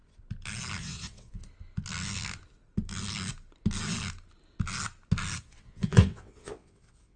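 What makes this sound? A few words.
tape runner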